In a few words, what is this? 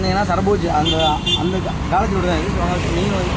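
road traffic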